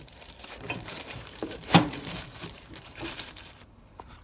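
Clear plastic packaging bag crinkling as it is handled and pulled off a metal spring compressor frame, with one sharp knock about two seconds in; the crinkling stops near the end.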